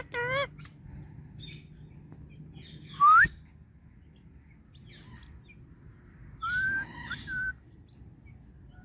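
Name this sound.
parrot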